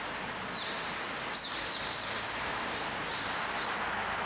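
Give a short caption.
Forest ambience.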